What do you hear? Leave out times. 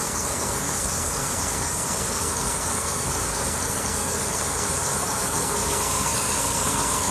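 DAF XF106's Paccar MX-13 six-cylinder diesel engine idling steadily, with a constant high hiss over it.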